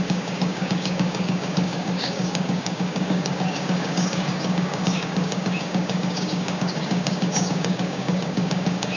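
Rapid, light thuds of bare fists on a cylindrical punching bag, a quick irregular patter of many strikes. A steady low hum runs underneath.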